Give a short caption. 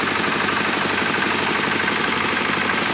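Prakash stationary diesel oil engine running a sorghum thresher, a steady fast-pulsing chug mixed with the thresher's whirring drum.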